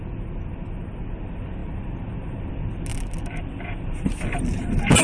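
Steady low road and engine rumble of a car driving on a highway, heard from inside the car. A few short knocks come about three to four seconds in, and a loud harsh noise starts near the end.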